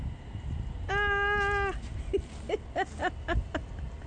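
A woman's voice holding one drawn-out, steady cry for under a second, about a second in, followed by a run of short bursts of laughter.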